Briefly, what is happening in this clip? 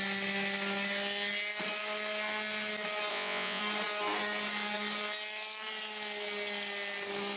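Electric palm sander running steadily as it sands down a cured epoxy-fibreglass repair inside a canoe, a motor whine over the rasp of the sandpaper.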